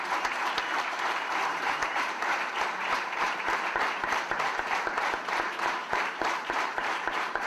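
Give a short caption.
Large audience applauding.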